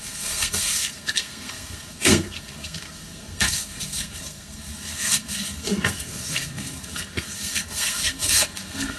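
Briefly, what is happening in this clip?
Wide paste brush stroking thin wallpaper size onto a filled plaster wall: soft, intermittent swishes of bristles on the wall, with a few sharp knocks.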